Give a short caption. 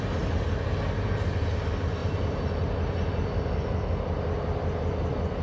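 BNSF diesel-electric freight locomotives rolling past under load: a deep, steady engine rumble mixed with rail and wheel noise.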